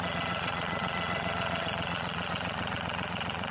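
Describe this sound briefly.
A motor running steadily, with a rhythmic knock.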